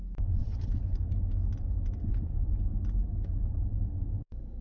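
Dodge Grand Caravan minivan driving along a park road, heard from inside the cabin: a low rumble of engine and tyres with frequent light clicks and rattles. The sound breaks off for an instant about four and a half seconds in, then the rumble goes on quieter.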